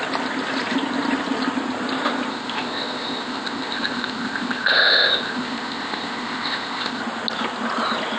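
Diesel exhaust fluid trickling from an upturned plastic bottle into the filler of a BMW 335d's reserve DEF tank, with air bubbling back up into the bottle as it drains. One sharp tick sounds near the end.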